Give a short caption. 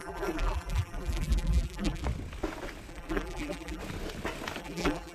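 Mountain bike riding over a rough, natural forest trail.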